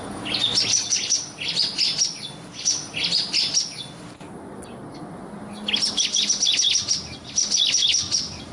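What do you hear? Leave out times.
Bar-winged prinia (ciblek) singing: runs of quick, high, repeated chirping notes, broken by short pauses.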